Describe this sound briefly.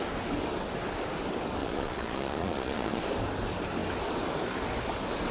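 Steady rushing of a small river running over shallow riffles, with low wind rumble on the microphone.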